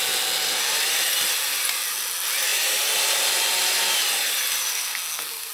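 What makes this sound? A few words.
chain mortiser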